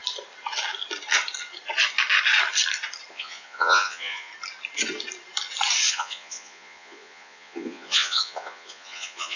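Close-miked chewing of creamy fettuccine carbonara: soft, wet mouth smacks in irregular short bursts.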